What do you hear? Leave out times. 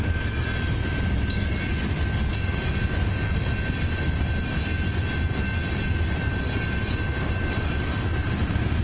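Loaded crude oil tank cars of a long freight train rolling past, a steady rumble of wheels on rail at an even level, with a steady high tone running over it.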